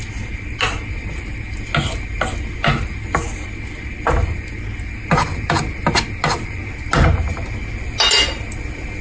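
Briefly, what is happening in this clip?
Wooden spatula knocking and scraping against a nonstick wok while stirring and pressing rice noodles into sauce. The clicks come irregularly.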